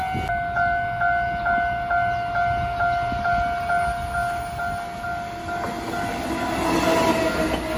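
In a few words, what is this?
train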